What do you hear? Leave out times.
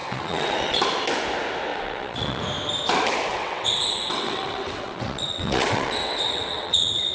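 A squash rally in a walled court.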